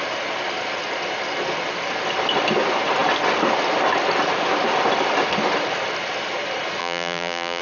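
Hotpoint Ultima WT960 front-loading washing machine tumbling its drum during the first rinse: for about four seconds from a couple of seconds in, the drum turns and the wet laundry swishes and knocks inside it, then the drum stops, leaving a steady hiss.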